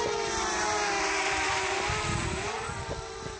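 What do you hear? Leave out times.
FPV racing quadcopter's motors and propellers whining, the pitch wavering up and down with the throttle.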